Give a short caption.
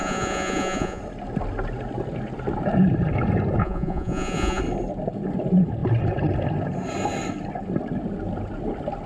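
Scuba diver breathing through a regulator underwater.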